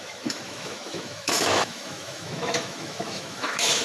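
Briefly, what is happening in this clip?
Metal hand tools clanking and clicking against a Hyundai i20 steering rack held in a bench vise.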